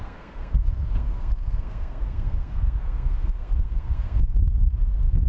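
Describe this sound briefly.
A single compound bow shot.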